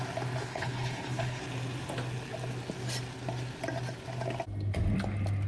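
Béchamel sauce being scraped from a pot into a steel saucepan of sautéed onions and shredded salt cod, with soft sizzling and light scrapes and clicks of a spatula and wooden spoon against the pans, over a low steady hum. Toward the end the thick mixture is stirred with the wooden spoon.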